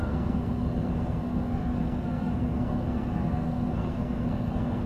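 Steady low rumble with a constant hum from the aerial ladder truck's running engine, with wind buffeting the GoPro mounted on the raised bucket.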